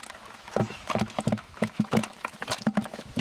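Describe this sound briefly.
A plastic bag crinkling and rustling in the hands, with many quick clicks and taps.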